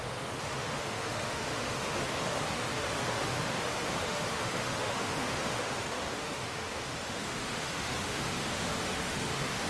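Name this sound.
waterfall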